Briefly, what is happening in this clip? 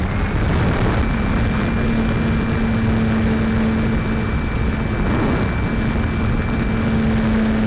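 Multiplex FunCub's electric motor and propeller heard from the onboard camera, over a steady rush of air noise.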